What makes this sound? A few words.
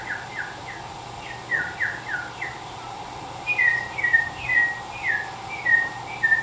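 whistling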